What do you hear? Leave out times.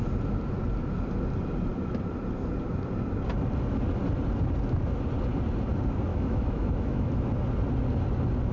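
Car driving along a highway, steady engine and tyre noise heard from inside the cabin, with a thin steady hum above it.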